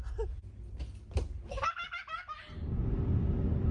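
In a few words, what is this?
child laughter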